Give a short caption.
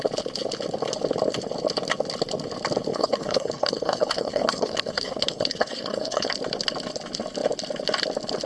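Underwater ambience picked up by a camera submerged in the sea: a steady muffled hum of water with continual fine crackling clicks.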